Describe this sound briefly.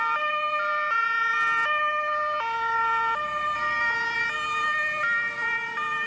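Several German two-tone emergency sirens (Martinshorn) from a convoy of fire engines sound at once, out of step with each other, each alternating high and low tones, with truck engines passing underneath.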